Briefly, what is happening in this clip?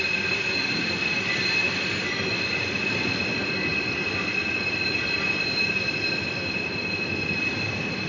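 Loaded freight cars of a long train rolling around a sharp curve: steady high-pitched wheel flange squeal over the low rumble of the cars.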